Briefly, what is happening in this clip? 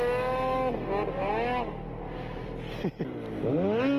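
Snowmobile engine running at high revs under throttle.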